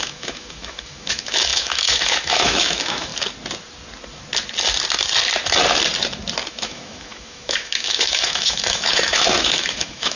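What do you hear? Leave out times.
Trading cards handled by hand.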